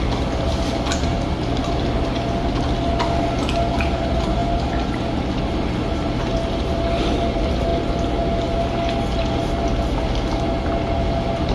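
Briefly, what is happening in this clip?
Two dogs licking and nibbling at a treat held out by hand: faint wet licking and mouth clicks, scattered irregularly, over a faint steady hum.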